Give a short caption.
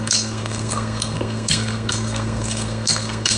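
Air-dried duck neck being torn apart by hand and chewed.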